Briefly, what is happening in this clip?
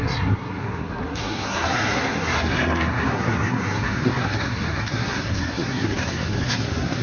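Steady low rumbling noise, like a running vehicle, with indistinct voices underneath.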